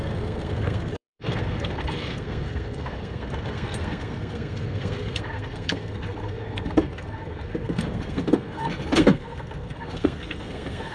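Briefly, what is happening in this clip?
Steady engine and tyre noise heard inside a van's cab while driving.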